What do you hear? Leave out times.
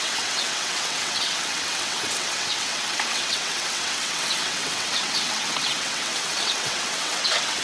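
Steady rushing background noise.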